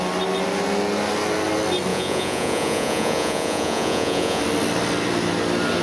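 A procession of 50 cc two-stroke mopeds riding past one after another, several small engines buzzing at once at different pitches.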